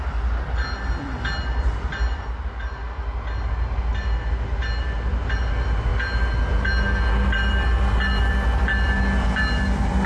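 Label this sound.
locomotive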